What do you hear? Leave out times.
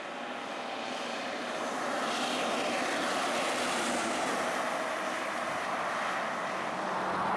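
Fire engine running code 3: its siren sounds with a pitch that slowly falls, while the truck comes closer and grows steadily louder.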